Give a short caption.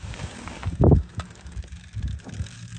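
Ice fishing reel clicking and ratcheting as a big fish is played through the hole.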